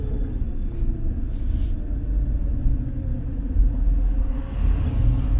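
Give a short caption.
Road and engine noise heard from inside a moving car: a steady low rumble with the engine's hum shifting a little with speed, and a faint regular ticking.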